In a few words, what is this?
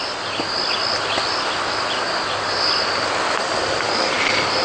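wind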